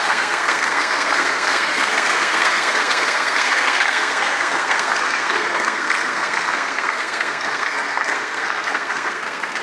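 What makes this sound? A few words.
applause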